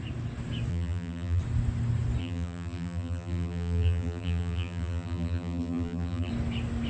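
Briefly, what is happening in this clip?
Outdoor evening ambience.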